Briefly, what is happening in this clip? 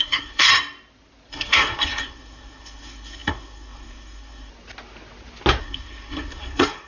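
Dishes clattering and sharp knocks as a countertop dishwasher is loaded and its door pushed shut.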